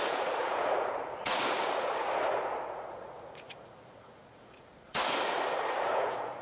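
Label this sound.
pistol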